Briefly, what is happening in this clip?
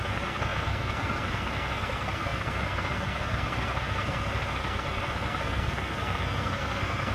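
Steady mechanical hum, unchanging throughout, with a faint high whine over a low drone.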